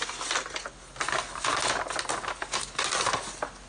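Parchment-style paper rustling and crackling irregularly as a sheet is lifted out and unfolded, dying away near the end.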